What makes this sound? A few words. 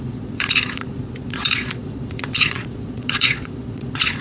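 spoon and bowl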